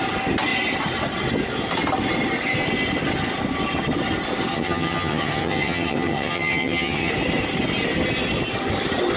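Steady mechanical rumble of a working auto repair shop, broken by a few sharp metal clanks. The loudest clank comes near the end.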